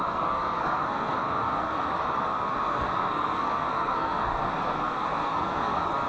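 Steady rush of whitewater rapids churning around a kayak, heard from a camera mounted on the boat.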